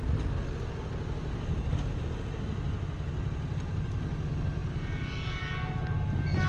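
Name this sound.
train horn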